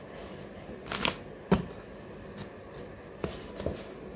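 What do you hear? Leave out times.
Folded socks and their cardboard box being handled: scattered light rustles and sharp clicks.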